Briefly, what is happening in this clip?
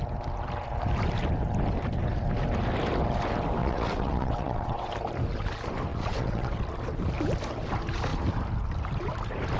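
Kayak paddling: paddle splashes and water sloshing against the hull, with wind buffeting the microphone.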